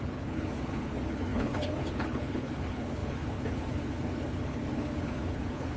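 Small excavator's diesel engine running steadily under load, heard from the cab, as its grapple presses down on a scrap minivan's roof to crush it. A few brief crunches of sheet metal come about one and a half seconds in.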